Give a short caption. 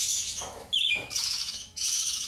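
Budgerigars chirping.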